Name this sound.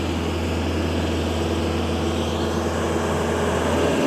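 boom lift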